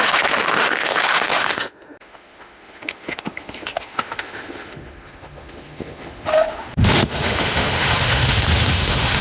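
A car tyre rolling over and crushing things. First comes a loud, dense crunching for about two seconds as cucumbers are squashed. Then scattered sharp cracks come as plastic pens snap, and about seven seconds in a thump is followed by steady crunching as the tyre rolls onto a bag of cheese puffs.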